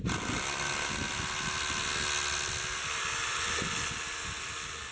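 Corded power drill running steadily, boring into the rendered masonry wall beside a gate post; it starts just after the beginning.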